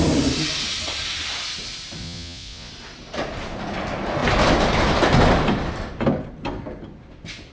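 A running motor stops just after the start, and a hiss fades away over the next couple of seconds. Then loose sheet-metal body parts clank and rattle as they are handled, with several knocks, the loudest about five seconds in.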